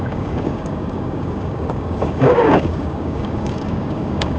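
Car driving along a dirt road: steady engine and tyre noise, with a brief louder rush about halfway through and a couple of light clicks near the end.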